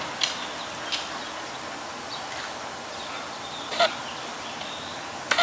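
Two Siberian huskies moving about on a hardwood floor: a few faint clicks early on, then a short high squeak about three and a half seconds in and a doubled one near the end.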